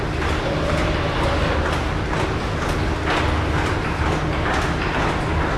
sound of the bridge on the +15 walkway Calgary
Alberta, Canada